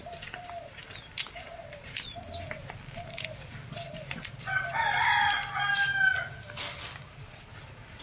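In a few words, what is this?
chicken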